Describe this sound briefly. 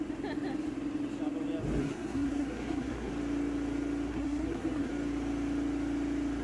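Senci SC6000i 6 kVA petrol inverter generator running at a steady speed with an even hum.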